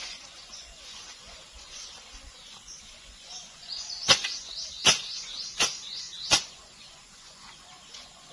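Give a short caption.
A machete slashing through tall cogon grass.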